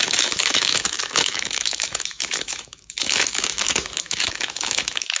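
Foil wrapper of a Magic: The Gathering booster pack crinkling as hands work it and pull it open at the seam, with a brief lull about three seconds in.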